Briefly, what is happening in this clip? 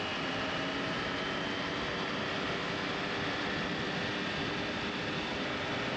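Triumph motorcycle engine running at cruising speed, its pitch slowly rising and falling as the speed changes, under a steady rush of wind noise.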